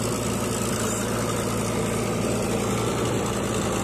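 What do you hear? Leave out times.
Diesel engines of a Mahindra tractor and a JCB 3DX backhoe loader running steadily.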